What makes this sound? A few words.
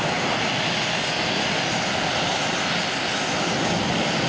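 turboprop engine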